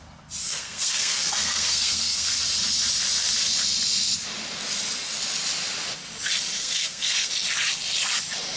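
Garden hose pistol-grip spray nozzle spraying water over a skinned squirrel to rinse it: a hissing spray that starts about a second in, runs loud and steady until about four seconds, then drops lower with several short, louder surges near the end.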